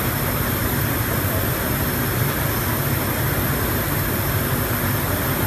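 Steady, loud drone of factory machinery on an overhead conveyor production line for hinge parts, with a low hum underneath.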